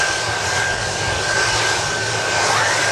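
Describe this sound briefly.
Jet engines of a Boeing 747-400 freighter running at low power on the ground: a steady rushing noise with a high whine held throughout.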